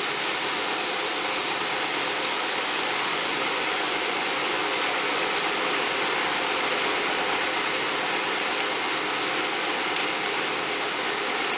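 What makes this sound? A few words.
impact wrench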